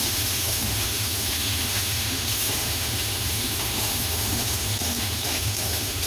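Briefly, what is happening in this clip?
Thin potato slices frying in ghee in a steel wok, with a steady sizzle as a metal slotted spoon stirs and turns them, scraping against the pan.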